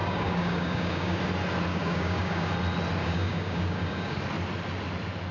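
Antique farm tractor engine running hard under load during a tractor pull, a loud, steady drone that starts to fade over the last two seconds.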